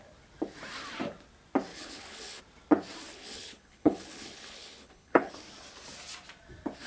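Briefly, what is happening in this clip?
Hand squeegee swept in repeated strokes over a printed pinball cabinet decal to smooth it down.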